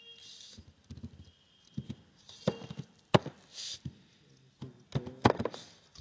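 Computer keyboard being typed on in short irregular runs of sharp key clacks, the loudest near the end.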